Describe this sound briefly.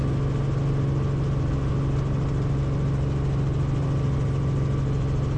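Helicopter engine and rotors heard from inside the cabin, a steady low drone as it lifts off and climbs.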